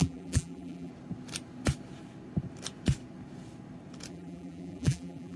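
Sharp metal clicks from a miniature 1:3-scale metal 1911 pistol keychain as its mechanism is worked by hand. There are about ten irregular clicks, some in quick pairs, the loudest two about midway and near the end.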